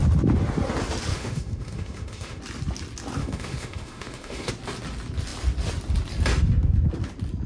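Plastic bags of LEGO bricks crinkling as they are handled and lifted out of the box, with the loose bricks inside rattling and a few sharp knocks, the loudest about six and a half seconds in.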